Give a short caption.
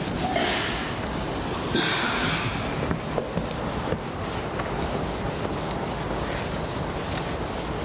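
Cloth wiping a chalkboard clean: a long run of quick rubbing strokes, one after another.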